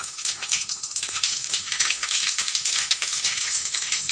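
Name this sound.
frying food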